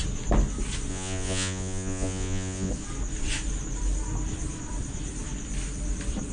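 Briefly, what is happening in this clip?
Cloth duster rubbing marker off a whiteboard in several short swishing strokes.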